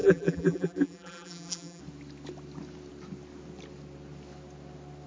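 A small boat motor running at a steady, even hum, with one sharp click about one and a half seconds in.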